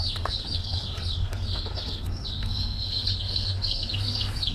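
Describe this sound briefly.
A brood of baby chicks peeping nonstop, many short high falling chirps overlapping one another. Now and then come soft taps from the cardboard egg tray as kittens nose at it.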